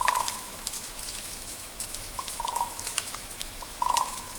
Lithuania, at the lake Paliminas